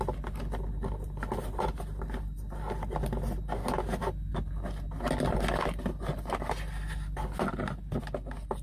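Irregular plastic clicks, scrapes and rustling as a USB charger socket and its wiring are fed and pushed into a tight hole in a truck's plastic dash panel, with a denser burst of scraping about five and a half seconds in.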